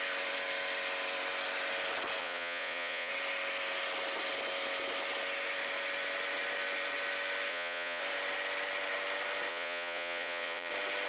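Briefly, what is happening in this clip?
Small engine of a motorized bicycle running steadily while riding along, a constant buzz that holds nearly the same pitch throughout.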